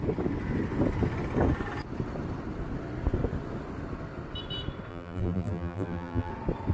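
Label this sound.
traffic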